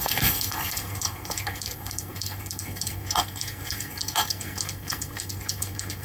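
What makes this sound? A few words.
clock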